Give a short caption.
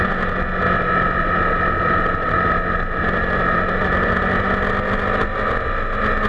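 Honda VFR800's V4 engine running at a steady road speed as the motorcycle is ridden, heard from a camera mounted on the bike. The engine note rises and falls slightly a few times with the throttle.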